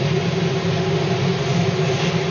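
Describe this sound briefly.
Electric air blower of a floating-ball exhibit driving the jets that hold styrofoam balls aloft.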